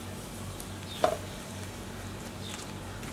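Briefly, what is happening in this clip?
Pieces of lamb dropped into a large aluminium cooking pot, knocking against the metal with a short ring.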